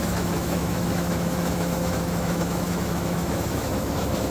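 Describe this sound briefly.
Tractor diesel engine and a PTO-driven SIP Tornado 80 corn picker running steadily while harvesting maize: a continuous mechanical drone with a steady hum.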